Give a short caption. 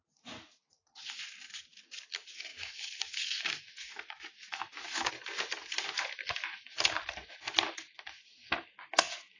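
A folded paper quick start guide being unfolded and handled, crinkling and rustling.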